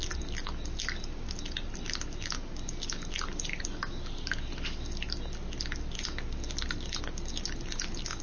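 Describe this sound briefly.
Close-miked wet mouth sounds: rapid, irregular moist clicks and smacks of lips and tongue as she licks her fingers for ASMR spit painting.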